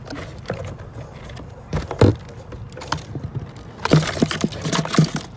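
Cardboard box trap being handled: irregular knocks and scraping on cardboard, with one loud knock about two seconds in and a burst of scuffling and knocking near the end.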